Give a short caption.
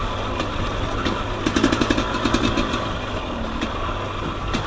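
Two-stroke single-cylinder engine of a 2021 Husqvarna TE250i dirt bike running under way, with the throttle opened in short bursts several times over steady engine noise.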